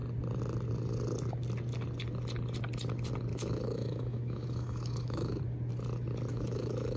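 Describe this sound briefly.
White cat purring loudly and steadily while its chin and neck are scratched.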